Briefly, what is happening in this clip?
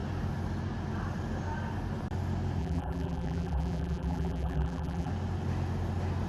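Steady running noise of a moving vehicle.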